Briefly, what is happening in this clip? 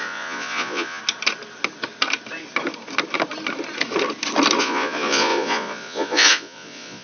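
Handling noise close to the microphone: irregular clicks, taps and rustles as stuffed toys are moved about.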